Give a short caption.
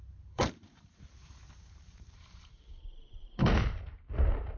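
Propane gopher exploder setting off a charge in a gopher burrow.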